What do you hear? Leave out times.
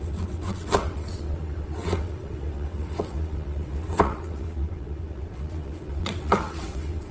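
Chef's knife cutting the rind off young jackfruit pieces on a wooden chopping board: rasping cuts through the tough skin and irregular knocks of the blade on the board, about seven in all.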